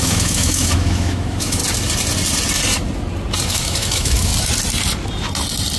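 Electric arc welding on the broken steel stand of a disc harrow: the arc crackles and hisses in runs of one to two seconds, stopping briefly three times between runs.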